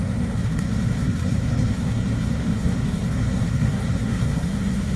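Compressed air blowing the water out of a pressure-washer hose line, a steady hiss of air and spray from the open fitting over the even hum of an engine running.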